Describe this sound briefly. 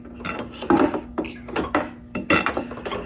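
A fluorescent tube being fitted into the lampholders of a troffer: a string of irregular clicks, knocks and scrapes against the metal fixture.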